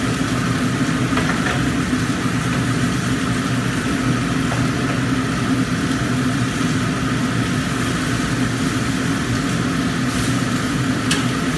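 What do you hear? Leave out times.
Mackerel frying in a covered wok: a steady sizzle over a low rumble from the stove.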